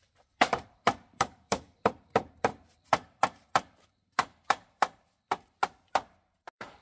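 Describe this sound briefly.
A blade chopping into wood.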